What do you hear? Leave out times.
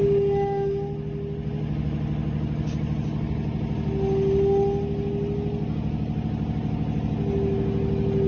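Supercharged and turbocharged Detroit Diesel engine of a 1980 Silver Eagle bus running steadily at low speed as the bus backs a boat trailer down a launch ramp.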